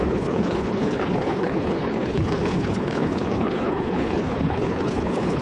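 Aerial fireworks going off in a dense, continuous barrage. The overlapping bangs merge into a steady loud rumble, with sharp crackles on top.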